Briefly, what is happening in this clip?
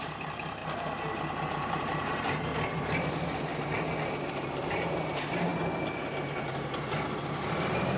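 Diesel dump truck's engine running and revving up several times as the truck moves into place and raises its bed.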